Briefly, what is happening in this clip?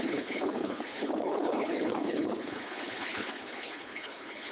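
Road noise heard from inside a moving vehicle.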